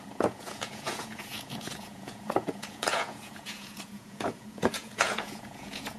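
Pages of a thin paper comic book being turned by hand: faint, soft paper flicks and rustles, about one a second.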